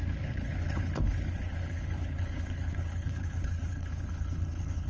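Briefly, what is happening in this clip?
A vehicle engine running steadily with a low rumble.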